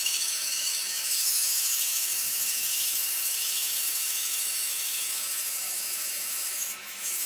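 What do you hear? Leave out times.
Coarse 120-grit abrasive paper held by hand against a wooden vase spinning on a lathe, sanding with a steady loud hiss.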